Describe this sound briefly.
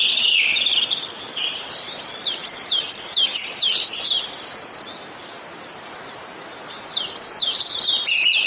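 Small songbirds singing.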